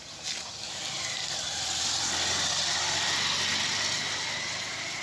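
A motor vehicle passing by on the road: engine hum and tyre rush growing louder to a peak about three seconds in, then fading away.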